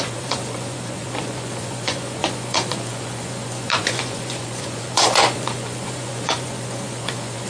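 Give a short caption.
Ink pad tapped repeatedly onto a rubber stamp held in a stamp positioning tool.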